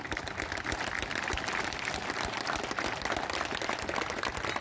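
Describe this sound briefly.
Crowd applauding.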